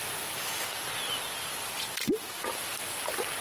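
American alligator snapping its jaws shut once, a sharp loud clap about one and a half seconds in, followed by a few fainter clicks.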